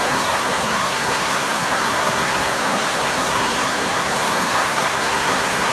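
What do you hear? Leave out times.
Shallow creek water running over a rocky riffle: a steady, even rush of flowing water.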